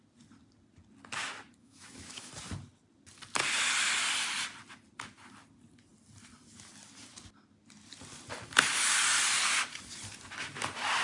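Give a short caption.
Handling noise: rough rubbing and scraping as gloved hands move the opened laptop, in irregular bursts.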